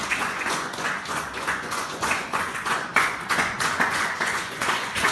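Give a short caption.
Audience applauding.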